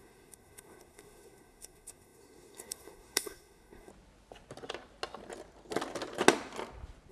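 Hairdressing scissors snipping and clicking faintly in short hair, in scattered single strokes, with a louder cluster of clicks and rustling about five and a half seconds in.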